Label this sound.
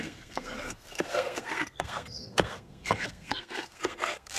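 frying, knife chopping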